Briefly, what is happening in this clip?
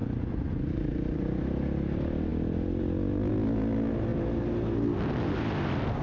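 Motocross bike engine running hard, its pitch rising and falling over and over as the throttle is opened and closed and the rider shifts gears, with a few louder hissy surges along the way.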